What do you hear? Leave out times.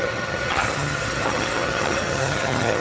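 Band saw running and cutting frozen tuna: a steady whine, with a high hiss that comes and goes as the blade bites into the frozen fish. Scattered knocks come from the frozen blocks being handled on the steel table.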